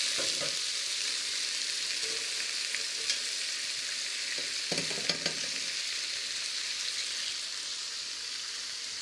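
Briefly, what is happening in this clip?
Patties sizzling steadily in a hot black steel frying pan.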